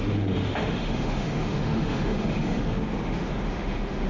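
Steady low mechanical rumble of workshop background noise, with a single sharp knock about a second in.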